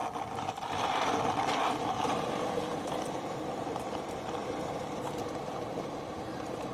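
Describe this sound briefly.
Skateboard wheels rolling over pavement: a steady rumble with sharp clacks now and then as the wheels hit cracks and bumps.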